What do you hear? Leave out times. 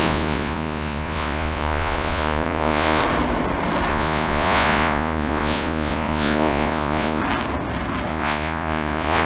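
Loud, continuous jet noise from an F-16 fighter manoeuvring overhead, with a rough, uneven texture throughout.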